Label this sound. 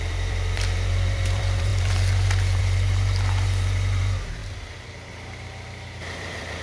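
car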